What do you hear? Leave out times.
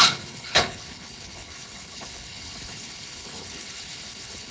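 Metal ladle stirring soup in a steel wok, scraping and clinking against the pan.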